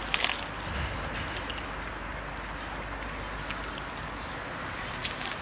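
A few faint, short crackles of dry fallen leaves shifting underfoot, over a low steady outdoor background.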